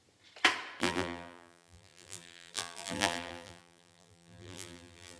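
Handling noise: several sharp knocks and clacks as a garage door opener's circuit board and parts are set down on a shelf, with a faint rustle near the end.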